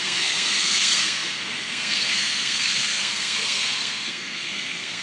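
Steam escaping from SR U class 2-6-0 steam locomotive No. 1638 as a strong hiss that swells and eases several times.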